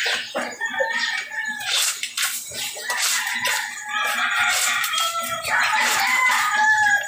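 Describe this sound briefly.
Wet laundry being scrubbed by hand in a basin of soapy water: repeated sharp splashes and sloshes of cloth. Behind them, chickens cluck and a rooster crows again and again.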